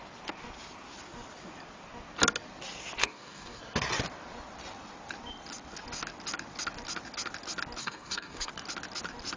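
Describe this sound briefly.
Antique Willcox & Gibbs chain-stitch sewing machine running and stitching a scrap of fabric.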